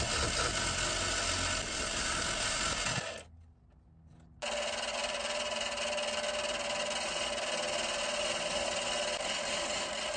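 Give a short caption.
Small metal lathe running and turning a wooden ring blank.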